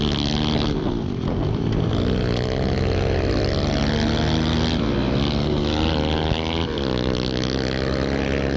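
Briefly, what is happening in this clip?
Kawasaki KLX110 pit bike's small four-stroke single-cylinder engine running hard on a dirt track, its pitch climbing and falling again and again as the rider accelerates and shifts.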